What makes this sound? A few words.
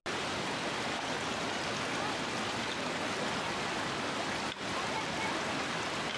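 floodwater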